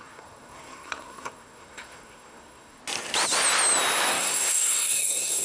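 A few light taps and scratches of a pencil and steel square marking out timber, then about three seconds in a Bosch POF 1400 ACE plunge router starts up: its whine rises quickly and settles into a steady high whine over the rush of the motor.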